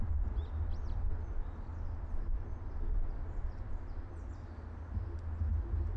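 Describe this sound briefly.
Small birds chirping faintly.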